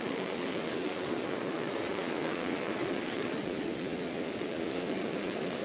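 Surf breaking on the beach close by, a steady rushing wash of waves.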